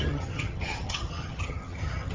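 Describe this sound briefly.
A person chewing and biting into a soft steamed bun filled with fatty pork belly: irregular soft mouth sounds, over a low steady hum.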